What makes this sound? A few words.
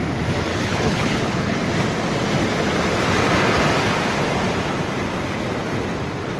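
ocean surf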